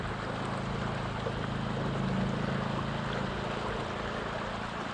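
A boat motor running at a steady speed, a low even drone, over the rushing of water along the kayak hulls.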